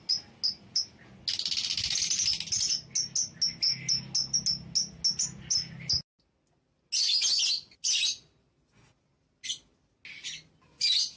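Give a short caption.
Lovebirds calling in breeding condition ('birahi').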